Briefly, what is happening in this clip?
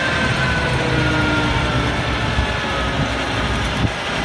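1972 LOED 552 forklift's 318 V8 gas engine running, its pitch falling and rising several times as the machine is driven and throttled.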